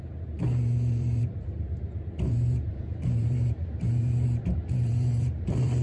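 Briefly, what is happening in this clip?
Oil furnace burner motor and fuel pump run off loose wires in about ten short bursts of steady electric hum.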